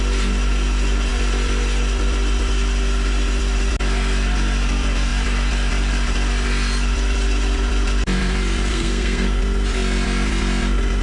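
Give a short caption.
Bench-mounted electric grinder with a disc attachment running steadily: a constant motor hum, with a hiss of abrasion as a small metal part is held against the spinning disc.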